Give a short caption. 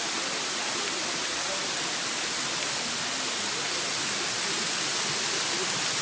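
Steady rush of water from a small waterfall spilling over rock into a pool, a constant even hiss.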